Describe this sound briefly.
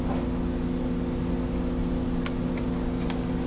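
A steady low machine hum, with a few small clicks and ticks as the laptop's motherboard and fan assembly are handled and pried loose.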